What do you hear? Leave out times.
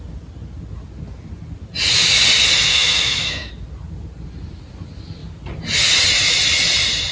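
A woman's forceful Pilates exhales through the mouth, one on each chest-lift curl-up.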